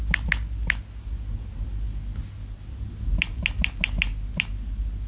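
Sharp, light clicks: three about half a second in, then a quicker run of about six starting around three and a half seconds in, over a faint low hum.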